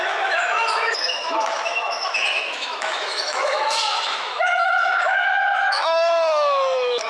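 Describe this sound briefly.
Basketball game in a large hall: the ball bouncing on the hardwood floor, short sneaker squeaks, and shouting from players and spectators.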